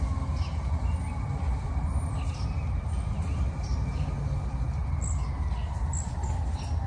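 Small songbirds giving short, high-pitched chirps and squeaks, scattered throughout, over a steady low rumble.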